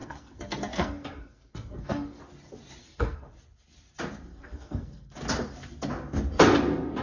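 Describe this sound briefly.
Irregular knocks, scrapes and clatter of a clothes dryer being pulled out from the wall and handled.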